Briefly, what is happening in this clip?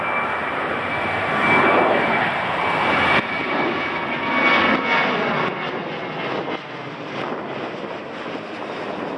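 Boeing 737-700's twin CFM56-7B turbofan engines at take-off power as the jet climbs out overhead.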